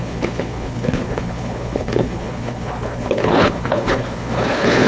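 Cardboard cooler box being opened by hand: a few light taps and knocks of the flaps and lid, then a soft rustle of foam packing sliding against the cardboard near the end, over a steady low hum.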